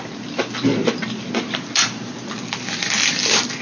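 Crisp lettuce wrap crunching and crinkling as a burger is bitten and chewed close to the microphone, with a sharp snap at the start, another about two seconds in, and a crunchy rustle about three seconds in.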